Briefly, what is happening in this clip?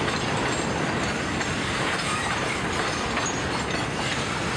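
Ballast train of hopper wagons rolling past on jointed track, a steady rumble with wheel clicks throughout.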